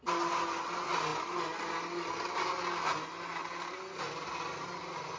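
Electric mixer grinder with a steel jar blending chopped mango pieces into a shake. It switches on abruptly just after the start, runs steadily, and cuts off near the end.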